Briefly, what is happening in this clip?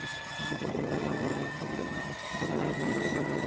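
Electric ducted fan of a radio-controlled English Electric Lightning jet model whining steadily in flight.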